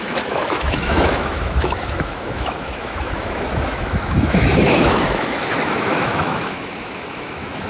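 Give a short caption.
Water rushing, a steady noise that swells and fades several times.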